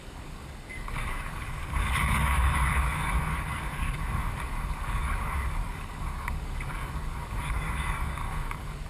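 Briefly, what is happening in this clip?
Wind buffeting an outdoor camera microphone.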